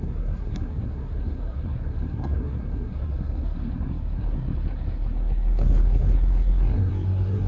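Car driving, heard from inside the cabin: a steady low rumble of road and engine noise that swells a little about five seconds in.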